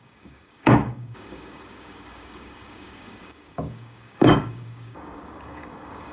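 Metal parts of an old grafting machine set down on a wooden workbench: two sharp knocks about three and a half seconds apart, each with a short ring, and a lighter tap just before the second.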